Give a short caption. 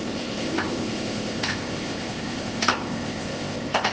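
Mutton pieces and fried onions sizzling in oil in a large aluminium pot while a long metal spatula stirs them, clicking and scraping against the pot again and again, over a steady low hum. This is the meat browning in plenty of oil after the onions have gone golden.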